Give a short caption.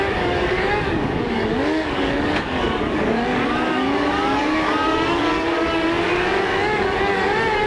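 A mini sprint's engine heard from on board, racing around a dirt track. The revs rise and fall continuously as the car accelerates down the straights and lifts for the corners.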